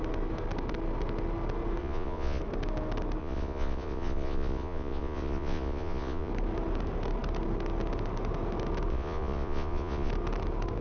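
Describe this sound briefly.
Motorcycle engine running steadily at cruising speed under a rush of wind noise.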